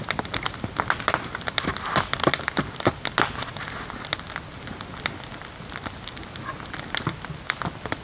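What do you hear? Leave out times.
Irregular crunching and knocking as boots move in snow and logs and wooden stakes are handled and set against one another, with a few heavier wooden knocks scattered through.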